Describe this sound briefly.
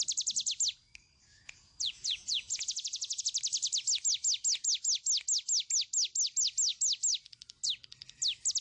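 A cigun (ciblek gunung, a brown prinia) singing its long 'ngebren' trill.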